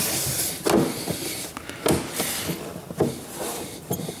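Plastic side cowling of a John Deere 2038R compact tractor being pressed back into place by hand: a rub of plastic sliding over plastic, then three sharp knocks about a second apart as its tabs are pushed home into their slots.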